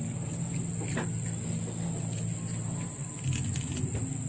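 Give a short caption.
Insects chirring in a steady, high-pitched drone, over a low steady hum and a few soft clicks.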